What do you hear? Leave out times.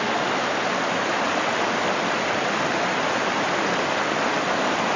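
Rocky forest creek rushing and splashing over boulders, a steady rush of water.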